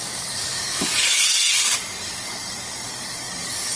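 Compressed air hissing from an air hose nozzle held to a fluid passage of an automatic transmission during an air check. About a second in there is a short thump, then a loud blast of air for under a second, then the steady hiss again. A thud like this is the sign of a clutch piston applying under air pressure.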